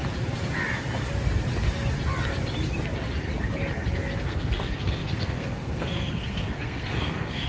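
Birds calling now and then in short, scattered calls over a steady low background rumble.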